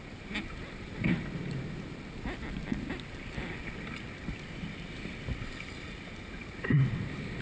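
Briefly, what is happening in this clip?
Scuba regulator heard underwater.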